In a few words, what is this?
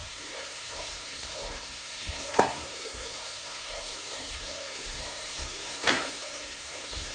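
frying food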